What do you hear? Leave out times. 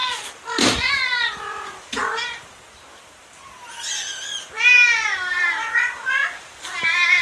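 Domestic cats meowing over and over: about a dozen short calls, each falling in pitch.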